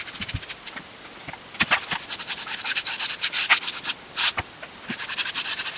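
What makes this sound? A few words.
brush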